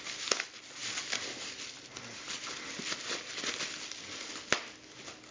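Clear plastic air-pillow packing crinkling and crackling as it is handled and pulled from a cardboard box, with one sharp snap about four and a half seconds in.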